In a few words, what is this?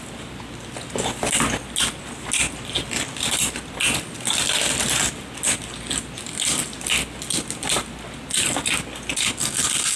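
chewing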